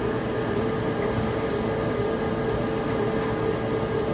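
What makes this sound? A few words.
packaging machine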